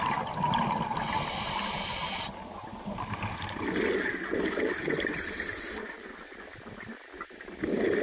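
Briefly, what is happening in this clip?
Underwater sounds of water moving and gurgling around the camera.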